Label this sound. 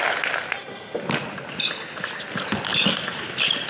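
table tennis ball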